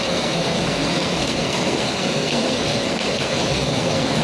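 Steady rain falling, with scattered single drops ticking.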